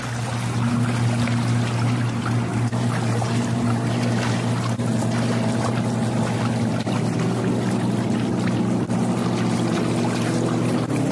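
Lake water lapping and trickling at the shoreline, over a steady low engine drone from a boat out on the lake.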